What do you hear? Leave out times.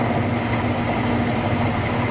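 Front-loading washing machine on its drain-and-spin cycle, giving a steady mechanical hum with a constant tone that neither rises nor falls, as the water drains before the spin picks up speed.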